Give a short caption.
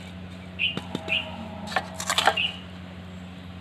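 Metal garden trowel scraping and scooping sandy potting mix out of a metal basin and tipping it into a clay pot.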